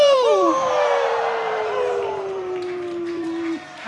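A man's voice holds one long note through a microphone, sliding slowly down in pitch for nearly four seconds and cutting off just before the end. A second voice swoops quickly downward in the first second.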